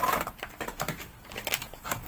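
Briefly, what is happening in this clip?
Metal spoon stirring and scraping a stone-powder casting mix in a plastic tub: irregular light clicks and scrapes of metal against plastic, with a few soft rustling patches.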